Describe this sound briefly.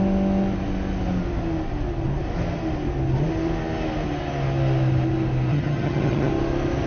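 Race car engine heard from inside the cockpit, running hard on track.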